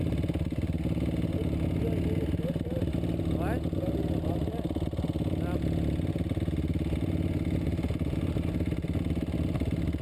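Dirt bike engines idling steadily at close range, with a short rising rev about three and a half seconds in.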